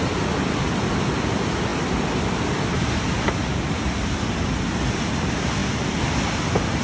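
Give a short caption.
Muddy floodwater rushing in a steady, noisy torrent.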